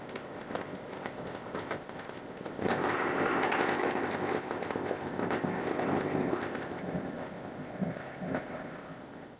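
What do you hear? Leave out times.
Model railway goods train of wagons rolling past, a dense clicking rattle of the small wheels running over the track.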